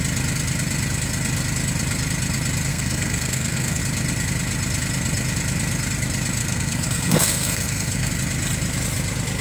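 A steady mechanical hum like an idling motor, with a single sudden thump about seven seconds in.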